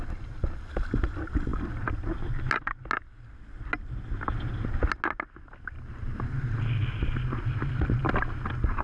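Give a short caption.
Choppy sea water sloshing and slapping against a pole-mounted camera held just above the surface, in irregular splashes over a steady low rumble.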